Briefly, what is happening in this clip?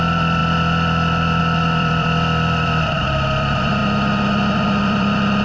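Motorcycle engine running steadily at cruising speed.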